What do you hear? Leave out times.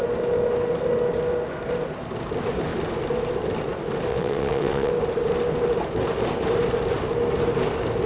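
Nanbu Jūkan Railway Kiha 10 rail bus running along the track, a steady diesel drone and whine over the rumble of the ride.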